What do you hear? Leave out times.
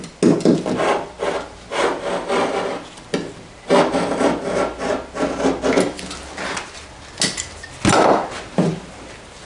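Knife cutting through glass cloth around a fiberglass hull patch: irregular scraping and rasping strokes with short pauses.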